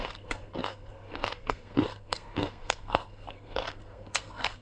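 Crunchy chewing of a mouthful of fried perilla, seeds and chili crisp, with sharp, irregular crunches several times a second.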